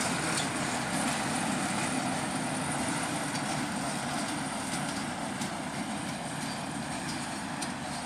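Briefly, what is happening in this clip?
ChME3 diesel-electric shunting locomotive hauling a train of hopper wagons past, the engine running and the wheels clicking on the rails, fading steadily as the train moves away.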